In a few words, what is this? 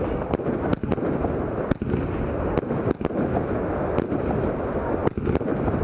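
fireworks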